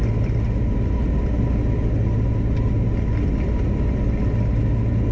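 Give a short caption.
Claas Tucano 470 combine harvester running steadily while unloading grain through its unloading auger.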